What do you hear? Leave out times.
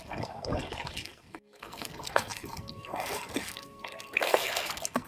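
Kayak paddling: a double-bladed paddle dipping and pulling through pond water in repeated strokes, with splashing and water dripping off the blades.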